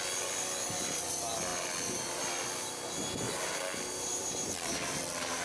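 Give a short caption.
Align T-Rex 500 EFL Pro electric RC helicopter flying overhead: a steady motor and gear whine with rotor noise, its pitch shifting a little.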